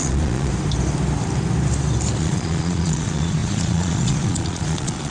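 Low rumble of a vehicle engine that fades away near the end, with soft scattered clicks of someone chewing and eating with his hands.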